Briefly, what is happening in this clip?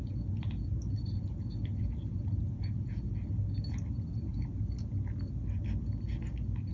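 Cat eating food from a bowl: soft, irregular chewing and lapping clicks over a steady low hum.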